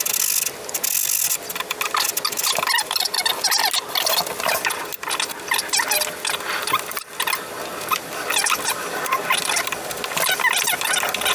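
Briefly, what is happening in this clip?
Hand woodworking on a board's edge: a chisel scraping and paring the wood in short strokes.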